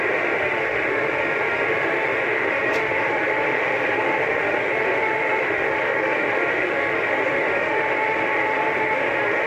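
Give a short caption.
CB radio receiver hissing with steady static through its speaker between transmissions, over a low steady hum.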